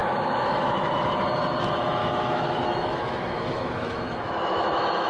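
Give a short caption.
DCC sound decoder in a model Class 22 diesel-hydraulic locomotive playing its diesel engine running under power, with a thin, steady, high turbo whistle over it, through the model's small speaker.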